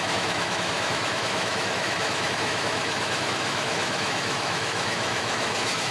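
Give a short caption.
Ford Model T four-cylinder engine running steadily at idle on its first start-up after being built.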